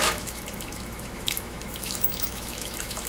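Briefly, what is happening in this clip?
Sauce-coated fettuccine being tossed with metal tongs and a spatula in a skillet of creamy alfredo sauce on low heat: wet, sticky squelching and bubbling, with a few clicks of the tongs.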